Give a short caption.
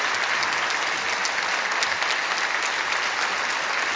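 Concert audience applauding after an orchestral performance. The clapping breaks out suddenly and holds at an even level.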